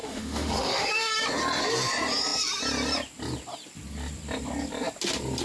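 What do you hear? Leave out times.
Domestic pigs grunting and squealing.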